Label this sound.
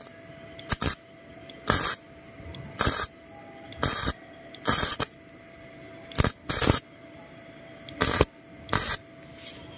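welder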